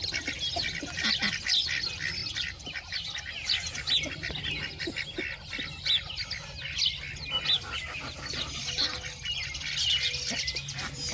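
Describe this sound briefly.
Chicks peeping rapidly and almost without pause, high-pitched, with occasional calls from the ducks.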